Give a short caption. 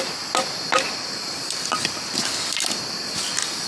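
Bamboo being chopped with a blade.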